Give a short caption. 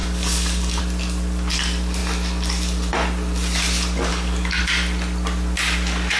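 Close-miked eating sounds: scattered clicks and smacks of chewing and handling food.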